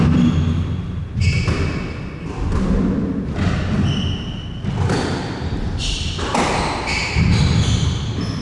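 Squash rally: the ball cracking off rackets and walls roughly once a second, with short high squeaks of court shoes on the wooden floor as the players lunge and turn.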